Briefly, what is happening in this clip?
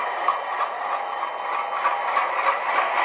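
Sound decoder (LokSound Select) in an HO-scale Bowser ALCO C-628 model diesel locomotive playing its recorded ALCO diesel engine sound through a high-bass speaker, running steadily while the model moves along the track.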